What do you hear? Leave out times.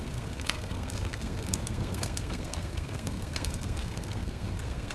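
Wood fire in a stove crackling, with frequent irregular sharp pops, over a steady hiss of light rain and a low rumble.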